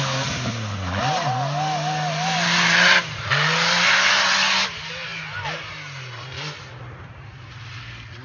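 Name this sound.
side-by-side UTV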